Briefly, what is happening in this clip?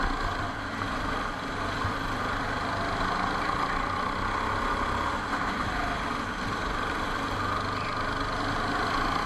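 Go-kart engine running at speed on a lap of an indoor track, recorded onboard: a loud, steady engine drone whose note shifts a little as the kart moves along.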